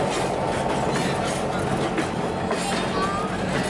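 Passenger train cars rolling slowly past, with a steady rumble and wheels clicking over the rail joints.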